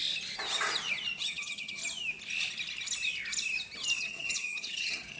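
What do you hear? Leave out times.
Small birds fighting, calling loudly with a dense, rapid chatter of harsh chirps and squawks.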